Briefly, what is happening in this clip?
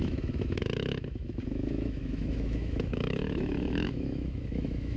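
Dirt bike engine revving up and down as the bike is ridden over rough trail, with clatter and a few sharp knocks from the bike.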